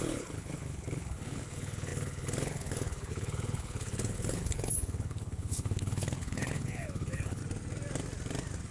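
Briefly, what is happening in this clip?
Trials motorcycle engines running.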